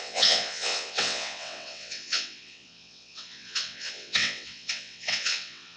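Kitchen knife cutting through a soft steamed egg bun on a steel plate, the blade scraping and clicking against the metal in a string of irregular strokes. The strokes come thick at first and grow sparser, with separate sharp clicks in the second half.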